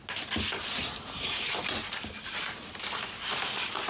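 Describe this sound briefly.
Sheets of construction paper and a cut-out paper letter being handled on a table: rustling and sliding paper, with a couple of sharper taps.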